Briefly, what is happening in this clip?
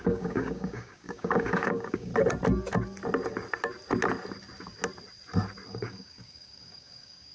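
Handling noise of an air rifle with a scope-mounted camera being swung about.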